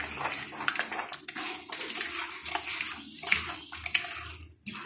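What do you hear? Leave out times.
A hand squishing and squelching through wet gram-flour (besan) pakora batter in a bowl, in irregular wet strokes.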